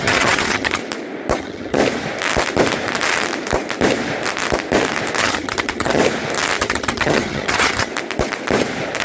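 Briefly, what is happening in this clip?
Fireworks battery (cake) firing.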